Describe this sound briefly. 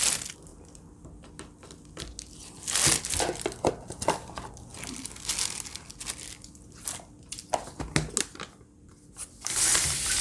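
Paper butter wrapper crinkling as a block of butter is unwrapped and portioned, with scattered clicks and knocks on a stone countertop.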